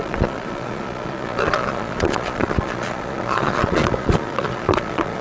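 Hands handling a disassembled laptop and its replacement screen panel: irregular sharp clicks and taps of plastic and metal parts, clustered about one and a half seconds in and again around three and a half to four and a half seconds in.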